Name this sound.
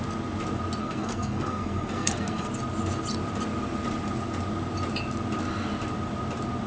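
feeler gauge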